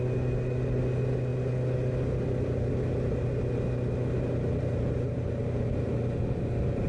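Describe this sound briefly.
Honda CBR600F1's inline-four engine running steadily at road speed under a haze of wind and road noise, heard from the rider's helmet.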